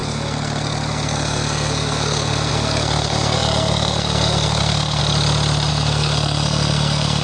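Tractor engine running steadily while mowing, growing gradually louder as the tractor drives closer.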